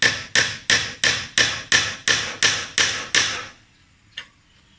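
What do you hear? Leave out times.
Claw hammer blows on the workpiece.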